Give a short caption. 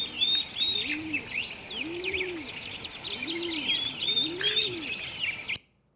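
Birdsong: many small birds chirping and twittering.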